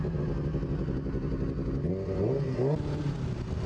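Honda CBR600F4's inline-four engine running as the motorcycle rides, with wind noise on the helmet microphone; the engine rises in pitch about two seconds in, then drops back just before three seconds.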